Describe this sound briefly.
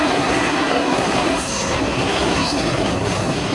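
Intermodal freight train's loaded well cars rolling past close by: a steady rumble of steel wheels on rail with rhythmic clicks over the rail joints.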